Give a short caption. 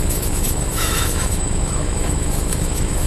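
Small paintbrush bristles scratching over a hard disk drive, brushing off dust in quick strokes.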